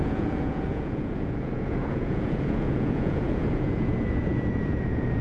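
Royal Enfield Shotgun 650's 648 cc parallel-twin engine running at a steady cruise, with wind noise rushing over the microphone.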